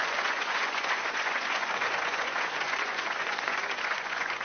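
Studio audience applauding, a dense, steady clapping that eases off a little near the end.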